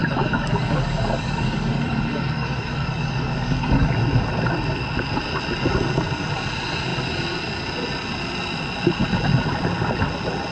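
Boat motor running steadily with water noise and a scattered crackle.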